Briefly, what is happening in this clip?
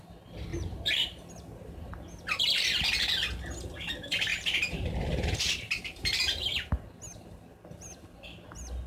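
Budgerigars chirping and chattering: a run of short, high chirps with several louder bursts of warbling chatter.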